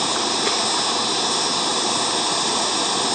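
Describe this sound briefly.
Steady rush of water spilling over small rocky cascades into a pool.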